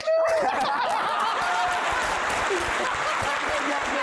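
A held sung note breaks off about half a second in, and several people burst into laughter and clapping that carries on steadily.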